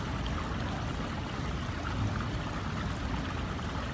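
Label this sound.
stream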